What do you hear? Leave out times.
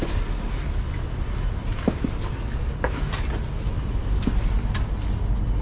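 Steady low hum inside a train carriage, with scattered clicks and knocks as passengers stow bags in the overhead luggage racks.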